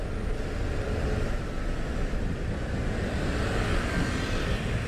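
A Vespa Primavera scooter's single-cylinder engine running at cruising speed, under heavy wind rumble on an open clip-on microphone, with road traffic noise.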